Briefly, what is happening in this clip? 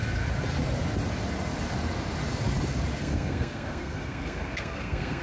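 Town-centre street ambience: a steady low rumble.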